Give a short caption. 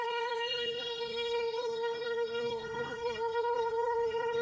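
American Signal T-128 rotating electromechanical storm siren sounding its steady alert signal, one unchanging pitch held throughout. Its loudness swells and fades slightly as the horn turns.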